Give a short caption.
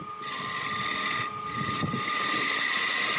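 Wood lathe running while a turning tool cuts the spinning wood: a scraping, hissing cut over a steady whine, broken by several brief dropouts.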